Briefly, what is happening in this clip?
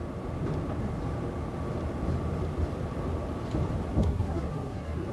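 Tram running, heard from inside the car: a steady low rumble with a thin, steady whine above it.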